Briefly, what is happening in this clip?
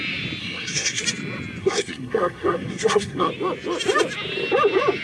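A flock of sheep bleating, many calls overlapping, some short and low and others high and quavering.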